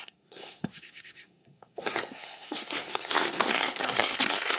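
A few short rustles, then from about two seconds in a loud, continuous crinkling of a plastic Cheetos chip bag as it is picked up and handled with gloved hands.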